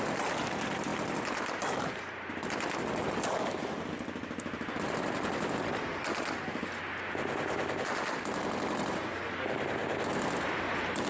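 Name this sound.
gunfire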